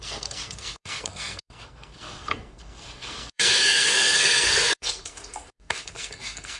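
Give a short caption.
A quick run of cleaning sounds chopped into short pieces.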